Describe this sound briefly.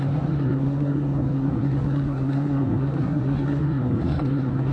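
Snowmobile engine running at a steady speed under way, with a constant hum and a haze of track and wind noise.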